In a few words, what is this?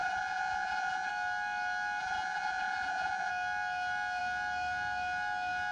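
siren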